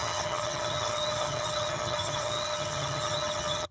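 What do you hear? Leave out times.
Desktop CNC engraving machine running.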